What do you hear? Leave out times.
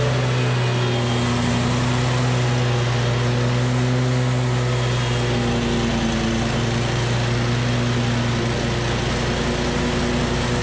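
Hustler Super S stand-on mower's engine running steadily at full throttle while mowing, its pitch dipping slightly a couple of times.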